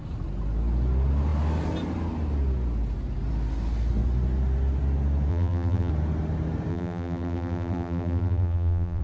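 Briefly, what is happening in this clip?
City street traffic: car engines running, their pitch rising and falling as vehicles speed up and slow down.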